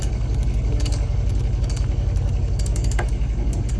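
A boat's engine running steadily with an even low throb.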